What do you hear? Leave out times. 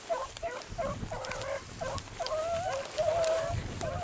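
Beagles baying on a rabbit trail: several drawn-out, wavering hound bawls overlapping and growing louder. Low thumps and rustling from walking through tall grass run underneath.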